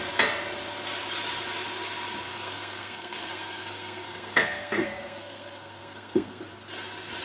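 Smoked bacon lardons sizzling in olive oil in a stainless steel stock pot, the sizzle slowly dying down. A wooden spatula scrapes and knocks against the pan a few times as they are stirred.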